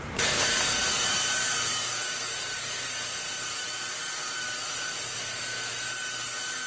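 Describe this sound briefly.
DeWalt rotary polisher running with its pad pressed on a painted metal panel, buffing the paint.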